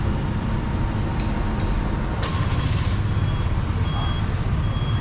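Busy city street traffic: a steady low rumble of motorbike and car engines. A few sharp clicks come in the first half, and three short, high beeps sound evenly spaced in the second half.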